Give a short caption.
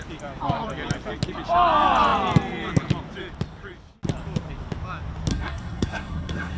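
Footballs being kicked and passed on a grass pitch: a series of short, sharp thuds at irregular intervals.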